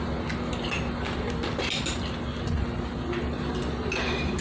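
Spoon and fork clinking and scraping against plates while eating, a scattering of light irregular clicks.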